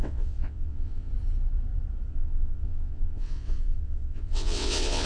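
Steady low drone of the ferry's engines carried through the hull into the berth, with a few light knocks about half a second in as shoes are set down on the rack. Near the end a short rushing swish, the berth's fabric curtain being drawn along its rail.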